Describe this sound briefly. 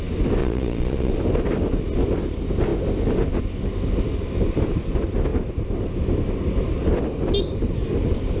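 Wind rushing over the microphone of a Honda ADV 150 scooter on the move, a steady low rumble, with road and engine noise under it.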